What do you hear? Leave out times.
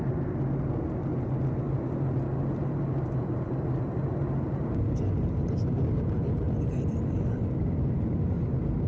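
Jet airliner's turbofan engine heard inside the cabin next to the wing during descent.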